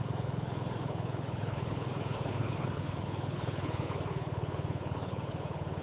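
Vehicle engine running steadily while under way: a low, rapidly pulsing drone with road and wind noise over it.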